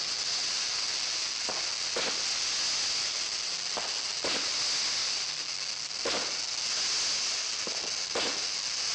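A multi-shot firework firing sparkling comets in turn: a sharp pop about every two seconds, often two in quick succession, over a steady high hiss.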